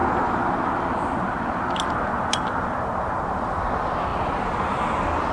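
Steady even rushing background noise outdoors, with two faint short clicks about one and a half seconds in.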